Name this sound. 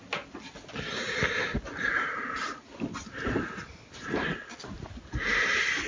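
dog breathing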